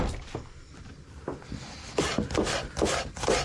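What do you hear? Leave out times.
Chicken pieces sizzling as they fry in a pan.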